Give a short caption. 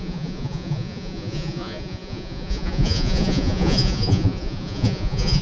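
Tram interior: a low steady hum while the tram stands.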